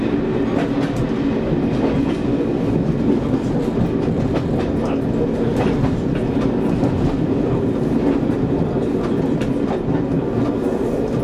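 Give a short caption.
Class 101 diesel multiple unit under way, heard from the driving cab: steady diesel engine and wheel-on-rail running noise.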